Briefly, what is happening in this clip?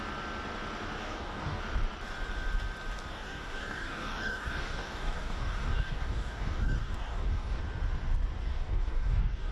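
Wind buffeting the microphone: a loud low rumble that swells and drops in gusts.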